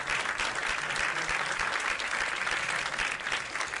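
Audience applauding, many hands clapping at once in a steady, dense patter.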